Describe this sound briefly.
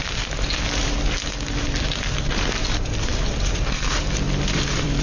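Hands crushing and crumbling chunks of gym chalk in loose powder: dense, irregular crunching with many small cracks.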